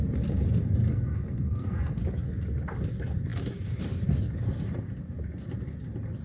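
Inside a car driving slowly: a steady low rumble of engine and tyres, easing off a little toward the end.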